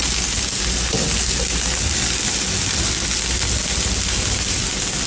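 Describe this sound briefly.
Consommé-dipped tortillas and melted cheese frying on a griddle: a steady sizzle.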